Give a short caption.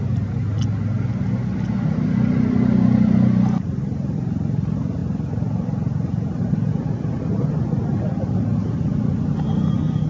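A steady low rumble of background noise.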